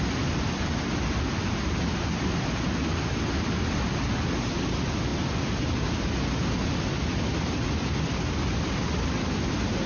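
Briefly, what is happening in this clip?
Waterfall inside a mountain: a steady, loud rush of falling water.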